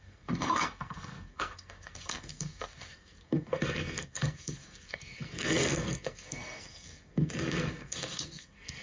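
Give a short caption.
Card stock being handled on a tabletop as the white inside panel is put into a greeting card: irregular short rustles, slides and scrapes of paper with a few sharp taps.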